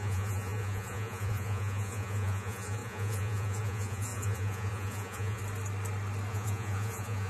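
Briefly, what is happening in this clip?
Metal lathe running under a deep turning cut, a reground carbide insert cutting the work with coolant pouring over it: a steady low hum under an even rushing wash of noise.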